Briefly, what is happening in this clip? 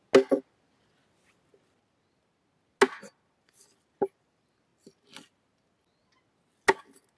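A blade chopping on wood.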